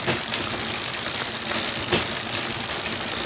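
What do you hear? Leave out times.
Bicycle chain drive of a recumbent trike running as the cranks are pedalled: the chain rattles over the triple chainset and the short motor chain, with a steady high whir and now and then a sharp click.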